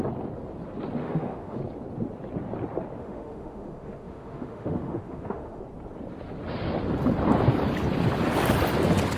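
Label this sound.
wind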